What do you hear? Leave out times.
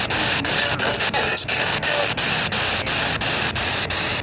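Ghost-hunting spirit box sweeping through radio frequencies.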